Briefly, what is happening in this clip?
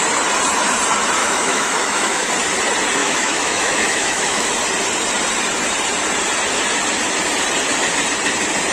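Class 335 (Vossloh Euro 4000) diesel locomotive passing close by.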